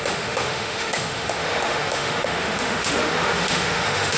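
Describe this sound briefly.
Excavator's diesel engine running while its bucket scrapes ballast out of a tipped steel side-dump gondola car, with many sharp, irregular clanks of stone and steel against the car body.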